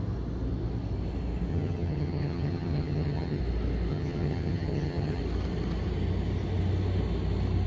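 Steady low mechanical rumble and hum, with a faint thin high tone joining about one and a half seconds in. It cuts off abruptly near the end.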